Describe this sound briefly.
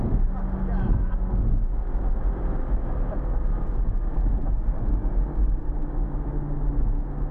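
Ferrari 458 Spider's V8 engine heard from the open cockpit with the roof down, running at a steady cruise under heavy wind rumble on the microphone.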